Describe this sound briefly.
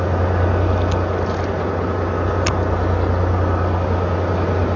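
Fishing boat's engine running steadily, a low hum under a wash of water and wind noise, with a few short clicks.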